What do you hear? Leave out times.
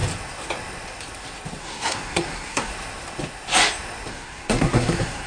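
Aluminum evaporator coil of a Goodman ARUF air handler knocking and scraping against the sheet-metal cabinet as it is lifted out, turned over and slid back in. The sound is a string of irregular clunks and short scrapes.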